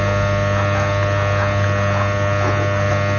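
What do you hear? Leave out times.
Steady electrical hum with a low buzzy tone, with nothing else standing out.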